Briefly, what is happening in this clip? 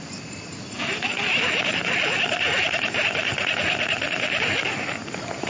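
Shimano SLX fishing reel winding in line.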